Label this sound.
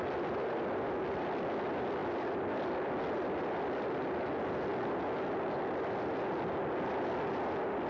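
ambient noise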